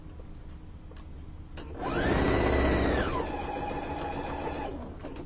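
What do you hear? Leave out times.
Electric sewing machine stitching a seam in two runs.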